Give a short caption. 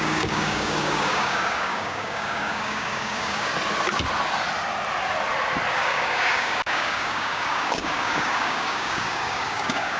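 Steady highway traffic noise, with a few sharp clicks and knocks as the truck's interior fittings and a door handle are handled.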